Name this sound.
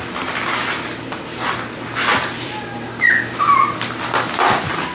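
puppy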